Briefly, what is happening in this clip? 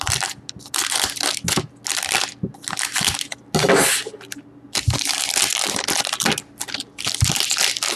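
Foil trading-card packs (Panini Prizm World Cup 2014) being snipped open with scissors and handled: a run of a dozen or so short, crisp crinkling bursts of foil wrapper with brief pauses between them.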